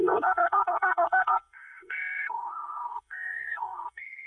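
Dial-up modem placing a call: a steady dial tone, about ten quick touch-tone digits, then a run of answer and handshake tones with hissing carrier noise.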